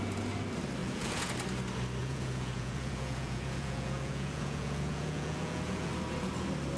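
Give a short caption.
Cummins ISC diesel and Allison automatic transmission of a 1998 New Flyer D40LF transit bus under way, heard from inside the bus. The engine note changes pitch in steps several times as the transmission shifts, with a higher whine rising and falling above it.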